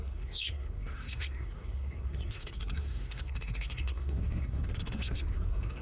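A flock of budgerigars chirping and chattering, with several sharp, louder chirps standing out from the steady warble, over a faint low hum.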